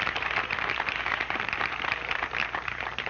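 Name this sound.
applause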